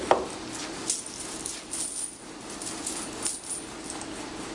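Small maple blocks knocked and handled on a wooden workbench: one sharp knock about a third of a second in, then faint taps and clicks as the pieces are lined up for nailing.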